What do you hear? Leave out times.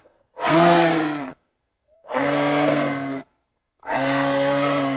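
Moose calling.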